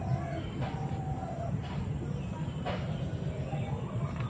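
A chicken clucking faintly in the background, a few short calls, over a steady low background noise.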